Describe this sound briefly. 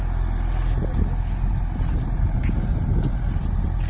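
JCB 3DX backhoe loader's diesel engine running steadily while the machine stands still.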